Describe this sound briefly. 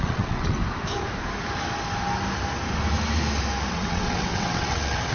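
Electric train approaching slowly.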